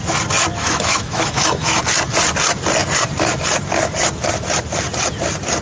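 Handsaw cutting through a bamboo pole in quick back-and-forth strokes, about four a second, a little fainter in the last couple of seconds.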